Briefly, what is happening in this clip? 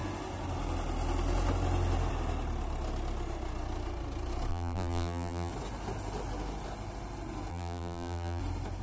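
Belarus tractor's diesel engine running.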